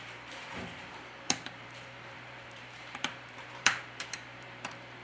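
The mainboard cover of an LG K51s being pressed down by fingertips, giving a handful of sharp clicks as it snaps into the frame, the loudest about three and a half seconds in. A steady low hum runs underneath.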